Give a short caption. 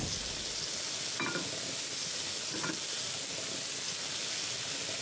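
Garlic cloves, whole cherry tomatoes and anchovies sizzling steadily in a hot frying pan as a pan sauce for seared steak, with a few short knocks and clinks against the pan.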